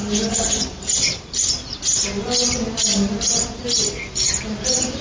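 House sparrow nestlings begging while being fed at the nest: a rapid, steady run of short, high-pitched cheeps, about two to three a second.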